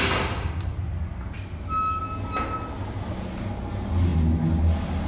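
A sharp metal clank from the steel safe-room door's latch handle as it is thrown, then a low steady rumble like a vehicle running outside through the open door, with a short high squeak about two seconds in.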